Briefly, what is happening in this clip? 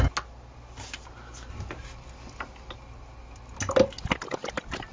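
An iron frying pan knocked down onto a gas hob.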